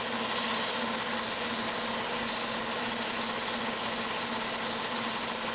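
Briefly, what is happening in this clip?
A machine running steadily: a constant mechanical drone and hiss with a few fixed pitches, not changing in speed or level.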